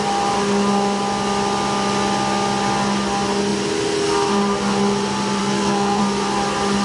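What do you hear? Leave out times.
CNC milling machine's end mill cutting a pocket on a traditional 2.5D racetrack toolpath: steady cutting noise and chip spray with a humming cutting tone.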